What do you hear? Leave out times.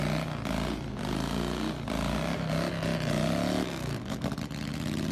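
Motorcycle with a sidecar riding past, its engine running and revving with wavering pitch.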